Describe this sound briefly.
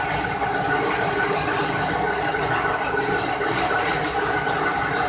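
Sheet-fed laminating machine running steadily, its feed belts and rollers carrying printed sheets through: a continuous mechanical running noise with a few steady whining tones.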